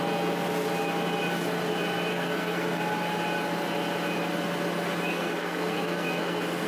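Steady machine hum of lab equipment around an automated assembly gantry, with faint whining tones that come and go.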